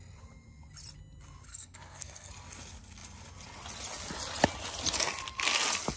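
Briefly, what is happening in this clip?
A person scrambling and falling in dry leaves and brush.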